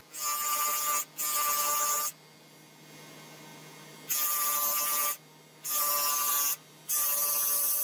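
Electric grinder's abrasive wheel grinding a metal watch case in six short bursts of about a second each, as the case is pressed to the wheel and lifted off. Between bursts the grinder's motor keeps running with a low hum.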